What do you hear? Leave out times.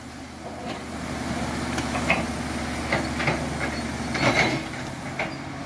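Diesel engines of a Caterpillar D7 bulldozer and a crawler excavator running steadily under load as they push against a large boulder.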